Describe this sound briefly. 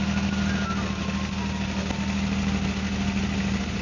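Vintage racing car engines idling steadily.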